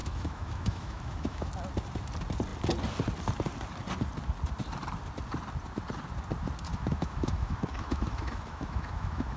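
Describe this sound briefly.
Horse's hooves beating on a sand arena at a canter, a steady run of dull thuds with a few sharper knocks.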